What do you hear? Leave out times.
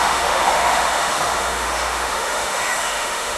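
Outdoor meadow ambience: a steady rushing hiss.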